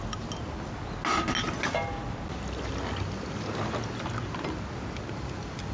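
A ceramic bowl clinks sharply about a second in and rings briefly, with a lighter clink just after. Around it, soft water sloshing and faint ticks as pieces of fish are moved about in the bowl of water with plastic chopsticks.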